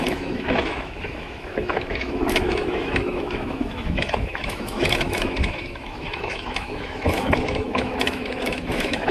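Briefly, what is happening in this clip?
Mountain bike coasting down a rocky trail: the rear freewheel hub buzzes steadily while the tyres, chain and frame clatter over loose stones with frequent sharp knocks.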